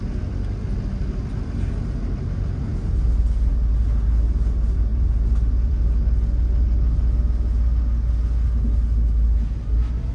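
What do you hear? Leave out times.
Wright Eclipse 2 single-deck diesel bus heard from the passenger saloon while under way: a steady low engine and road rumble that swells louder in stretches.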